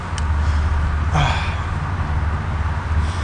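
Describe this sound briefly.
An angler breathing hard.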